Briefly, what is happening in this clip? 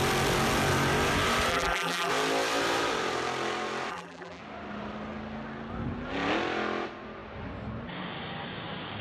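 Engine of a modified VW Beetle drag car running loudly and steadily at the starting line.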